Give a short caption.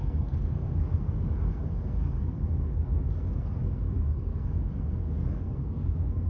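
Low rumble of a car's engine and tyre noise while driving on a paved road.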